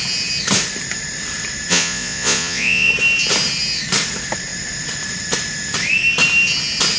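A machete chopping through undergrowth: about half a dozen sharp strikes at irregular intervals, the loudest about half a second in. Behind them runs a steady high whistling tone that slides up in pitch about every three seconds.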